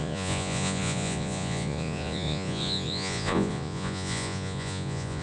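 Steady background hum with a single sharp knock about three seconds in, a glass freezer-case door banging as it is swung shut.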